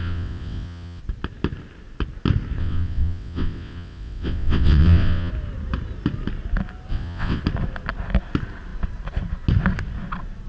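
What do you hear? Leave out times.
Aerial firework shells launching and bursting in a long run of sharp bangs at irregular intervals.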